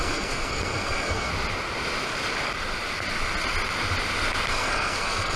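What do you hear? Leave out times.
Whitewater rapids rushing steadily around a kayak, heard close from the boat, with low buffeting thumps on the microphone. A few sharp knocks sound through the rush.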